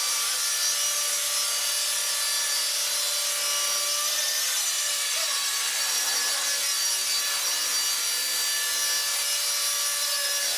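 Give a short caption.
E-flite Blade SR radio-controlled helicopter hovering: its electric motors and spinning rotor blades give a steady high whine.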